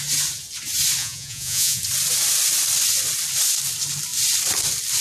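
Dry mustard stalks rustling and crackling as armfuls are lifted and shaken, with the scratch of a straw broom sweeping the ground, over a faint steady low hum. A sharp tick near the end.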